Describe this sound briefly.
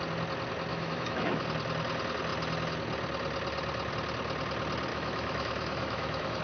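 John Deere 6330's four-cylinder turbocharged diesel (JD 4045HL480) running steadily while the tractor works its front loader and moves off, with a constant whine over the engine.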